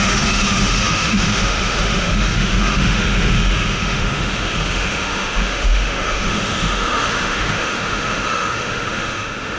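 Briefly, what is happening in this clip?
Moped engine running, its pitch climbing and falling with the throttle.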